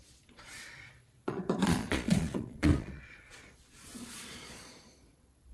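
A quick run of sharp clicks and light knocks, about a second and a half long, from an African grey parrot on a chrome wire basket shelf. Soft breathy rustling comes before and after it.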